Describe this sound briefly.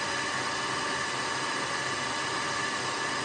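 1979 Kenwood Chef A901E stand mixer running on speed one, its motor whining steadily as the flexi-beater creams fat, sugar and honey.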